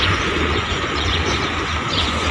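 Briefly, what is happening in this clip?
Steady rumble of a passenger express led by an HGMU-30 diesel locomotive that has just passed, receding into the distance and growing slowly quieter.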